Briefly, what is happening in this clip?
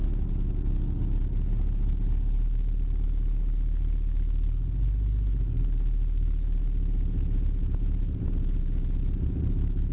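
A car or truck engine idling steadily, heard from inside the vehicle's cab.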